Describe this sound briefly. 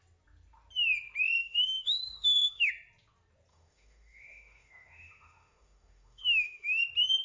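Oriental magpie-robin singing: two loud phrases of quick, clear whistled notes that sweep up and down.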